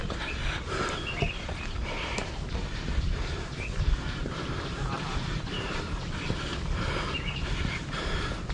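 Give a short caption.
Outdoor ambience on a wooded hiking trail: wind rumbling on the microphone and footsteps and handling noise from a camera carried by someone walking, with birds chirping in the background.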